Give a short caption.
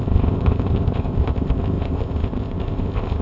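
Steady road rumble from a bicycle rolling over worn, patched tarmac, picked up by a camera mounted on the bike, with frequent small rattles and knocks from the bike and mount.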